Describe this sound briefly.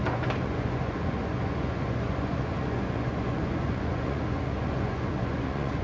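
Steady hum and hiss of running machinery, like a fan or air conditioner.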